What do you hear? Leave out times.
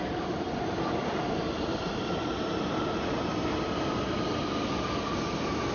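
R160 Siemens-equipped subway train pulling into the station and slowing to a stop.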